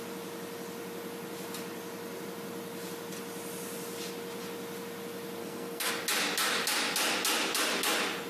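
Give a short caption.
A mallet beating a sheet-metal panel laid over a tractor hood, rounding its edge to match the hood's curve.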